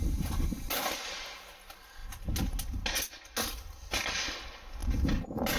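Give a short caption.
Over-and-under shotgun shots at clay targets: a string of sharp single reports at uneven intervals, some close and loud, others fainter, over a gusty low rumble.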